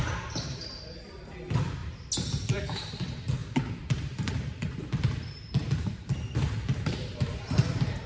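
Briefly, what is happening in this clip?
Volleyball being played in a gym: repeated sharp slaps of hands and forearms on the ball and the ball hitting the floor, among players' voices, echoing in the large hall.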